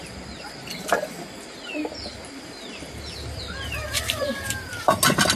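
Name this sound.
water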